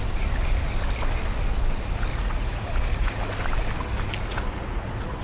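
Wind rumbling on the microphone, with faint clicks from a spinning reel being cranked as a hooked crappie is reeled in and splashes at the surface near the bank.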